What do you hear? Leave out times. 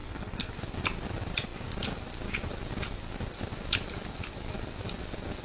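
Pork belly slices sizzling on an electric grill pan: a steady frying hiss with scattered sharp crackles and pops of spitting fat.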